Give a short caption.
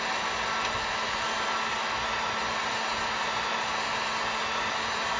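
Drill Master electric heat gun running steadily, blowing hot air to shrink heat-shrink tubing over soldered wire splices: a constant whir with a low hum.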